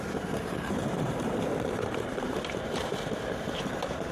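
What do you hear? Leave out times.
Skateboard wheels rolling on rough concrete with a steady rumble, broken by frequent sharp clacks of the board.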